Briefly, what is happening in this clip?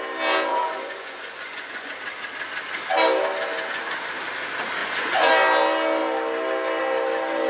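Diesel freight locomotives and cars rolling past close by, a steady rumble with wheels clacking over the rails.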